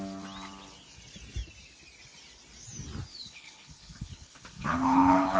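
African buffalo bellowing in distress while lions bring it down. A long, steady bellow fades out about half a second in. After a quieter stretch with faint high chirps, a second loud bellow starts about four and a half seconds in and bends in pitch.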